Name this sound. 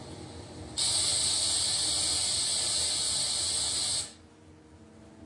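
static noise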